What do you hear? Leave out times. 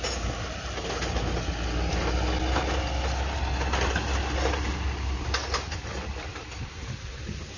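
Tractor engine running as it pulls a grain cart past.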